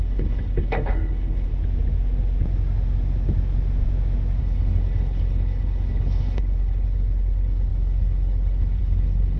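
International rollback tow truck's diesel engine idling steadily, heard from inside the cab, with a few faint scrapes and knocks of a squeegee working across the windshield.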